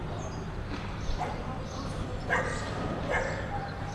Outside the baker's
Captation ZOOM H6